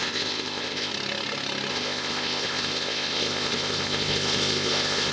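A boat's 6.5 HP Sumo single-cylinder gasoline engine running steadily at speed, growing louder as the boat comes closer.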